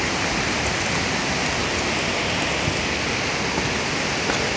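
Steady rushing of the Çoruh River, which is running high, an even hiss of flowing water.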